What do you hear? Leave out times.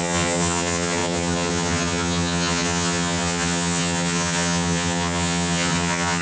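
Vehicles driving through floodwater on a road.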